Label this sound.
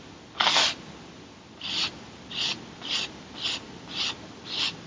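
paintbrush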